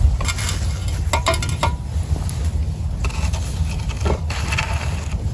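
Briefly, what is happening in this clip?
Light clicks and knocks of a steel knife and bread on a wooden cutting board.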